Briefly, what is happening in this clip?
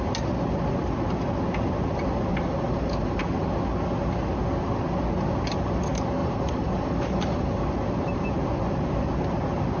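Steady drone of rooftop HVAC machinery running, with a faint steady hum, and scattered light clicks and taps as meter probes are handled at the open disconnect.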